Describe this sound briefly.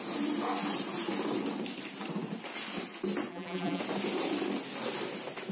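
Packaging handled during an unboxing: plastic wrapping rustling and crinkling against cardboard and polystyrene.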